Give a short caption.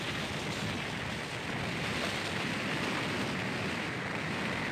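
Strong wind buffeting the microphone: a loud, steady rush of wind noise.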